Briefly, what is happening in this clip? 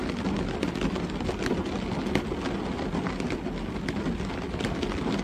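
Gentle rain falling steadily on a car's roof, windscreen and bonnet, heard from inside the cabin as a low, even patter with many separate drop taps.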